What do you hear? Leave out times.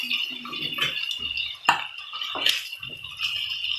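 Striploin steak frying in hot oil in a pan with a steady sizzle, while a metal fork clicks and scrapes against the pan as the pieces are turned.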